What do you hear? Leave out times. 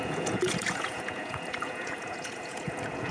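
Kayak paddling on sea water: the paddle dips and water splashes and drips in irregular short splashes and clicks, with quieter stretches between them.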